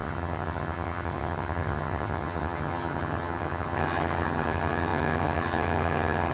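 DB Class 218 diesel-hydraulic locomotive with its train: a steady low engine drone, then just past halfway the sound turns abruptly louder and fuller, with a thin, steady high whine over it.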